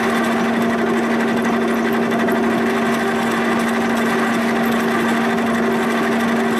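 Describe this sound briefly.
Giddings & Lewis horizontal boring mill running steadily.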